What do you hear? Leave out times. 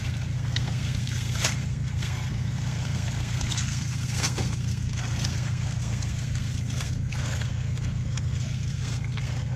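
Water splashing and sloshing, with crackling of leaves, as water hyacinth is pulled and shaken out of a fishing net by someone wading. Irregular short splashes sound over a steady low drone.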